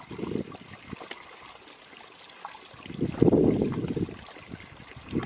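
Wind gusting on the microphone, a rumble that swells and drops, loudest in the second half, with light clicks of hikers' boots and trekking poles on loose slate.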